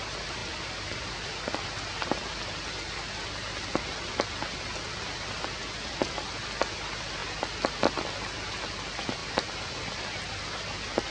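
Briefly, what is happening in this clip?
Steady rain falling on leaves, with scattered louder drop hits.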